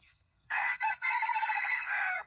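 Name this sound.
rooster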